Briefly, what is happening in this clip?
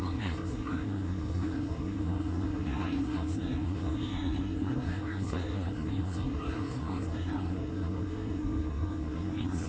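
Truck engine and road noise heard inside the cab while driving, a steady loud drone with a constant hum that holds one pitch throughout, with intermittent talking over it.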